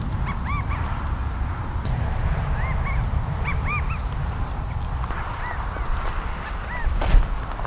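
Quail calling: a scatter of short, arched whistled notes, several of them close together, some fainter than others. Under them is a low rumble of wind and movement on the microphone.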